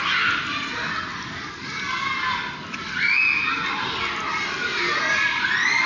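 Background hubbub of people's voices with children among them, and a child's high rising cry a little past two and a half seconds in and another near the end.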